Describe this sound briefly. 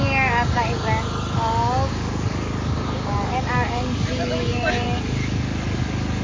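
People's voices over a loud, steady low rumble.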